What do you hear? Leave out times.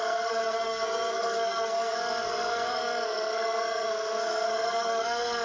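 Hexacopter's six motors and propellers whining steadily in flight, the pitch wavering slightly.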